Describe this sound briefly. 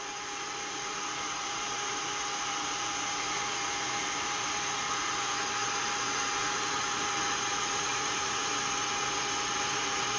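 Seamer Down Now seam-cooling blower running steadily with a constant motor whine, cooling hot-melt seam tape on a carpet seam.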